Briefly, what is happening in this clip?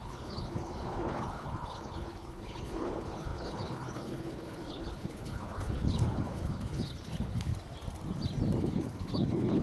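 Hoofbeats of a horse trotting on a sand arena, a steady even rhythm of soft strikes.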